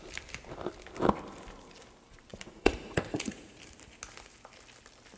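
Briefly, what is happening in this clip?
Hand crushing and squeezing damp gym chalk, mixed with water and fabric softener, in a bowl: crunching and crackling in irregular bursts with sharp clicks, broken by quieter pauses.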